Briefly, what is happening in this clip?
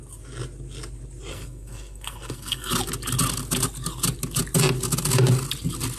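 Powdery freezer frost crunching. Sparse faint crackles come first.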